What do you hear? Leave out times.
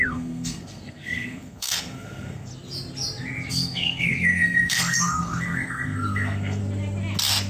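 Caged white-crowned shama singing in short phrases broken by sharp clicking notes.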